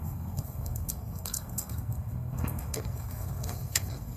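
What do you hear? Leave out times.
Five-week-old Belgian Malinois puppies playing: light scattered patter and clicks of paws and teeth on a plastic container, toys and a plastic platform, over a low steady rumble.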